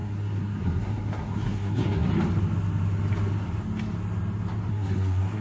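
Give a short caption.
Hydraulic excavator's diesel engine running steadily as it tears into a wooden barn, with several cracks and crashes of breaking timber.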